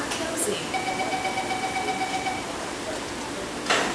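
Interior of an SMRT C751B train standing at a platform with its doors open: over voices and the car's steady equipment hum, a steady door-closing warning tone sounds for about a second and a half, and a sharp knock comes near the end as the doors start to close.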